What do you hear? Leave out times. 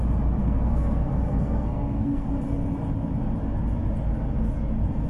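Steady low rumble of a moving city bus, heard from inside the cabin near the front.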